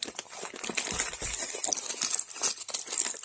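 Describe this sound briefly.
Brown paper and plastic parcel wrapping, taped with packing tape, crinkling and tearing as it is ripped open by hand, with several louder sharp rips.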